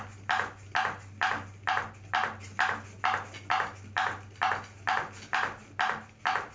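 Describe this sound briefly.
A ping pong ball bouncing over and over on a robot's motor-driven paddle.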